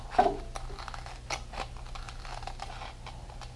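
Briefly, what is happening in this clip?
Cheap paper scissors cutting through skateboard grip tape: an irregular run of small snipping clicks and crunches.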